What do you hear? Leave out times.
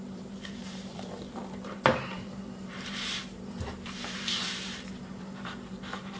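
Paper and cardboard record packaging being handled by hand: a large printed insert and the LP jacket rustle and slide against each other and the table.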